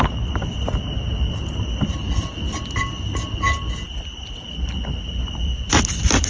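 Crickets chirping in a steady high trill, with scattered sharp clicks and a louder cluster of clicks and knocks near the end.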